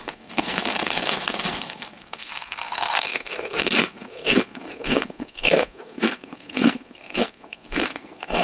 Grabbing some potatochips and chewing them.